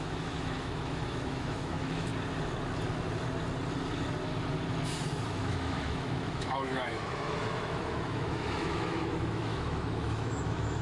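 Steady low outdoor rumble throughout, with a short vocal sound about six and a half seconds in.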